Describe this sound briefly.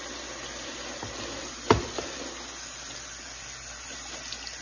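Kitchen faucet running a steady stream of cold water onto hot cooked spinach in a colander.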